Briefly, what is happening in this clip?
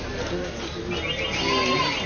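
People's voices talking and reacting.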